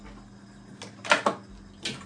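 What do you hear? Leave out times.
Irregular clatter of toiletry bottles, tubes and small containers being picked up, knocked together and set down in a drawer as a bathroom sink counter is cleared, over a steady low hum.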